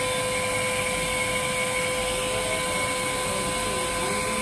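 Hot-air welding machine's blower running with a steady whine over a constant rush of air, its heater on at about the 400-degree set temperature.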